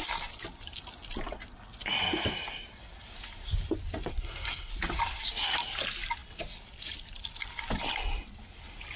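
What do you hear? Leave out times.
Water splashing and lapping around a small fishing boat, with irregular knocks and clicks on the hull and deck and a constant low rumble underneath.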